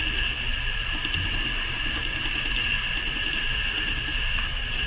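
A steady high-pitched hiss, with a few faint light ticks as a small sticker is handled and pressed on.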